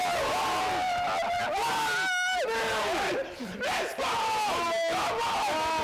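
Several men yelling and screaming in jubilation at a goal, long held shouts overlapping with barely a break.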